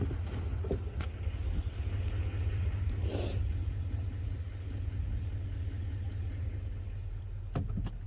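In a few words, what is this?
cardboard box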